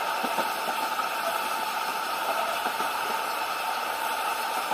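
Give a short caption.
Isle of Man Steam Railway narrow-gauge carriage running along the line, heard from inside: a steady running noise from the wheels on the rails, with many small clicks and knocks.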